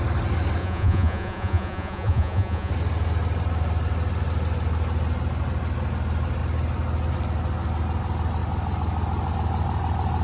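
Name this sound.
truck engine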